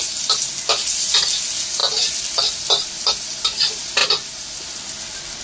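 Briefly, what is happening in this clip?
Chopped garlic and onion sizzling in hot oil in a metal wok, the sizzle swelling in waves.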